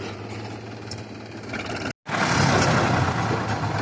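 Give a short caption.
Diesel tractor engines running under load as they pull a loaded trolley.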